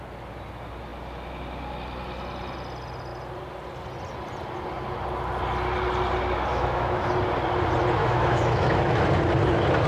Loggin Truck Passing, Liscomb Game Sanctuary
Logging truck passing through the Liscomb Game Sanctuary. April 24th 2010 1143hrs.
Nova Scotia, Canada